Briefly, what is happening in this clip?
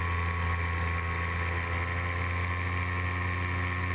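Paramotor engine and propeller running steadily in flight.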